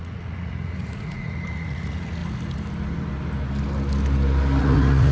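Low, steady engine hum that grows louder through the second half as a motor draws nearer.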